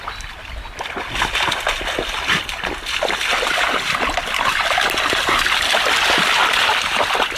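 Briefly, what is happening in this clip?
A black Labrador–Belgian Shepherd mix dog splashing and wading through a shallow stream, over the steady trickle of the running water.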